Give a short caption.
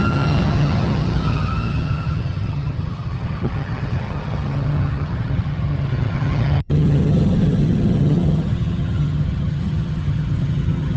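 Street traffic: motor vehicles running and passing close by.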